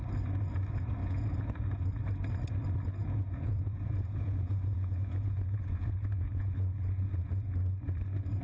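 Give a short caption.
Steady low rumble of wind and road vibration picked up by a seat-post-mounted GoPro Hero 2 camera as the bicycle rolls along a paved path.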